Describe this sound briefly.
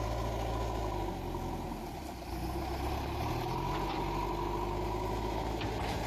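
JCB 3DX backhoe loader's diesel engine working under load as its front bucket pushes loose soil. The engine note dips and picks up again several times, with a few short knocks.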